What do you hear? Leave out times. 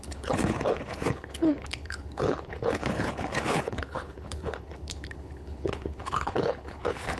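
Dried banana chips being bitten and chewed with loud, irregular crunches, picked up close by a clip-on microphone.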